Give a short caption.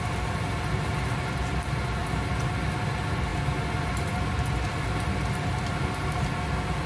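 Egg frying in oil in a small nonstick pan over a gas burner: scattered crackles and pops of sizzling oil over a steady low roar and hum.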